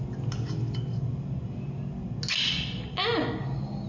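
Ring-pull can of chipotle peppers being opened by hand: light clicks as the tab is lifted, a sharp pop about two and a half seconds in as the seal breaks, then a short falling squeal.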